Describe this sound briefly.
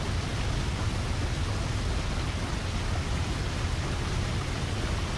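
Large waterfall: water falling in a steady, unbroken rush, heaviest in the deep low end, with no change in level.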